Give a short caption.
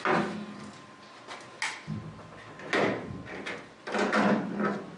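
Cordless drill run in a series of short bursts, drilling rivet holes through a thin aluminum flap stiffener and wing skin.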